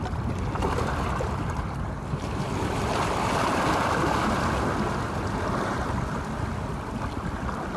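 Wind rumbling on the microphone over the wash of sea water along the shore, swelling a little about three and a half seconds in.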